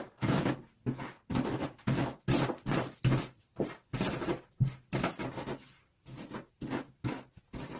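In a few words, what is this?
rolling pin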